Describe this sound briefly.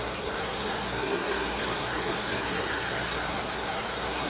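Electric hair clippers buzzing steadily while cutting a flattop, over a constant hiss.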